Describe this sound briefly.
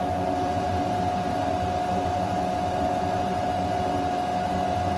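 Steady whirring of a laser engraver's cooling and exhaust fans and air-assist pump running during an engraving job: an even rush of air with a strong steady hum tone on top.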